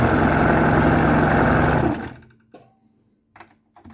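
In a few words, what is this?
sewing machine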